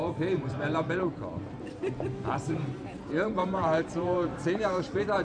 drunken guy explains his deodorant philosophy
the city, the country & me: june 27, 2010
27 June 2010, 23:43